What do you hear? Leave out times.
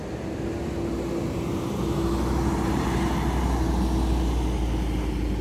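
Road traffic with a motor vehicle's engine growing louder.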